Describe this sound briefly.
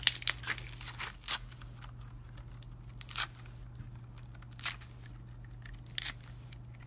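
Slime being squeezed, stretched and torn apart by hand, making sticky crackling and tearing sounds. The crackle comes in dense runs.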